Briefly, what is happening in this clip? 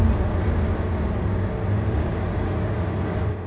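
Soundtrack ambience.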